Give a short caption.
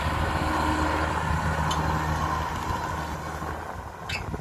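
Kubota DC-105X combine harvester running as it drives closer, a steady diesel engine hum with machinery noise that grows louder.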